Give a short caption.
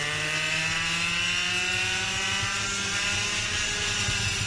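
Racing kart engine heard from onboard, running hard.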